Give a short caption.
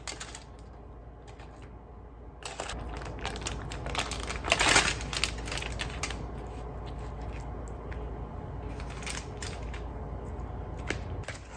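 Salad shaken hard inside a lidded plastic meal-prep container.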